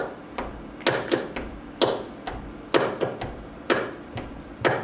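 Flamenco palmas: sharp hand claps marking the rhythm of the tangos, a strong clap about once a second with lighter claps between.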